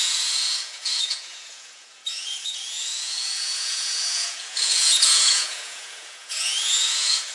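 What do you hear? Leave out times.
Tamiya TT-01 radio-controlled car's Light-Tune brushed electric motor and gears whining in a dozen or so bursts of throttle. Each burst is a rising whine that cuts off sharply when the throttle is released.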